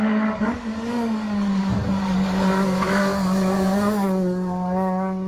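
Peugeot 106 rally car's engine pulling at high revs through a hairpin, its note held nearly level with a slight dip about a second in. There is tyre noise as it goes through the bend.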